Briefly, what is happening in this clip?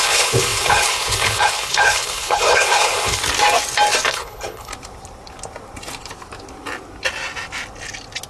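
Potatoes, veggie dog slices and tomato sizzling in oil in a skillet while being stirred with a wooden spoon.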